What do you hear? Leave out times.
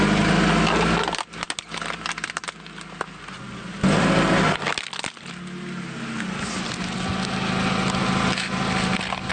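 A car's tyre rolls over a hard plastic mask with an aluminium soda can inside, crushing both with sharp cracks and crunches, while the car's engine runs with a steady low hum.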